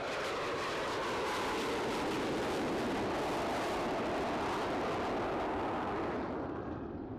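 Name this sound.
jet aircraft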